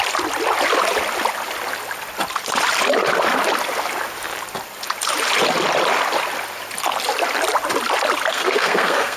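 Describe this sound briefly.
Paddling an inflatable kayak.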